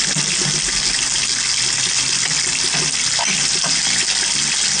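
Bathroom faucet running a steady stream of water into a wall-hung lavatory basin and down its open drain, with a brief sharp click about three and a half seconds in.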